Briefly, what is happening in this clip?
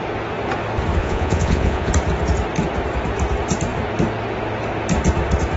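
Typing on a slim keyboard.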